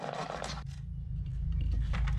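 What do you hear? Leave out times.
Saw cutting through thin plywood in fast, even strokes.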